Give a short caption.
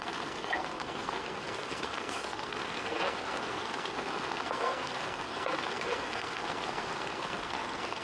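Steady patter of rain, with a few sharp clicks and taps over it.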